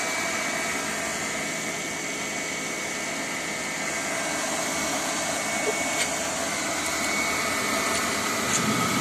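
Combustion-air blower fan of a homemade waste-oil boiler running steadily on a PWM speed regulator: a steady whirring with a thin high whine. A lower rumble grows louder near the end.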